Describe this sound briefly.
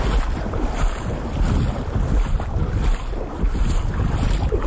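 Wind buffeting the microphone in gusts over the steady rush of river water.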